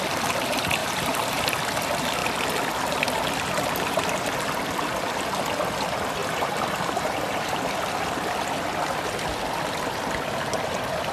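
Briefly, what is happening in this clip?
Small rocky woodland creek running and trickling over stones, a steady even babble.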